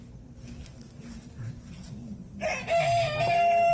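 Rooster crowing: one long, steady-pitched call starting about two and a half seconds in.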